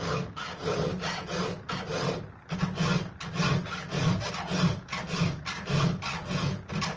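Chainsaw file rasping across the cutter teeth of a Stihl chainsaw chain in even back-and-forth strokes, about two a second: a quick touch-up sharpening of the chain.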